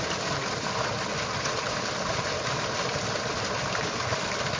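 Heavy stream of water gushing steadily from a submersible pump's discharge hose and splashing onto muddy ground.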